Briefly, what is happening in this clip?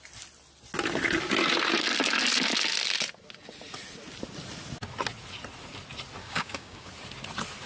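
Loose sandy soil being dumped and scraped during digging.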